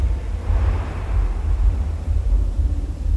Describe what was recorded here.
The palace of students [Room 27], Dnipro, Ukraine